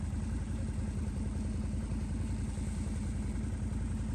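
ATV engine idling with a steady, fast low throb, no revving.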